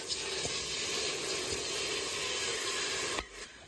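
Water poured from a bottle into a hot steel pot on a camping gas stove, hissing and sizzling steadily as it hits the hot metal. The sound stops abruptly near the end.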